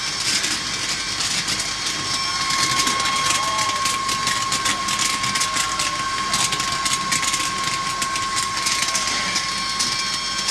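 Optical colour sorting machine for dried chili peppers running: a steady mechanical hum with a high, even whine, overlaid by rapid, irregular clicking as the peppers are fed through and sorted.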